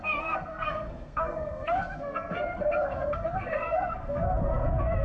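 A pack of beagles baying as they run a rabbit, several hound voices overlapping in a wavering chorus. A low rumble comes up near the end.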